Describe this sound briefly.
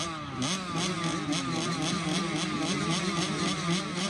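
Several motocross bikes racing, engines revving in quick rising sweeps as they shift up through the gears.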